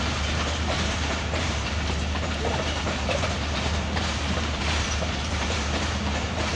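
Passenger train coaches rolling past a station platform as the train pulls in, with a steady rumble of steel wheels on the rails.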